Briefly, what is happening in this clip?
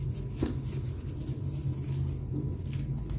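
A paper takeout bag being handled: a few soft rustles and clicks, over a steady low hum.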